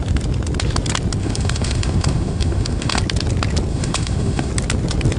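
Open fire crackling: a steady low rumble of flames with irregular sharp pops and snaps, the loudest pop a little under a second in.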